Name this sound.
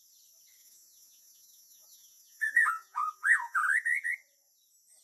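shama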